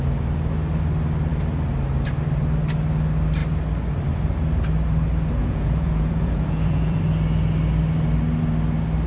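Steady low mechanical hum held on one pitch, with a few faint ticks in the first half.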